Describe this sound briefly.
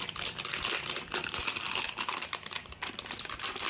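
Plastic anti-static bag crinkling and crackling as hands work a graphics card out of it.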